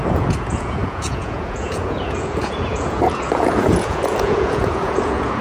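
Skateboard wheels rolling over rough concrete, a steady low rumble with a few sharp clacks a little past the middle.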